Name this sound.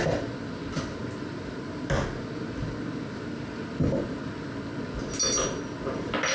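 cooking pot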